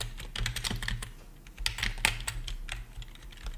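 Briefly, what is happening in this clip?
Typing on a computer keyboard: a quick, irregular run of key clicks over a faint low hum.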